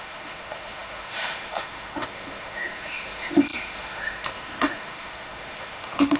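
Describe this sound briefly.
Plastic building bricks being handled and pressed together.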